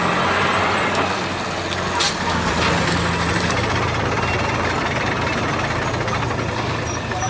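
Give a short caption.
Engine running with a steady low drone that shifts slightly in pitch, over a rough, noisy background, with a few faint clicks.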